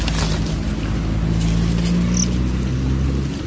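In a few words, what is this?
rustling vegetation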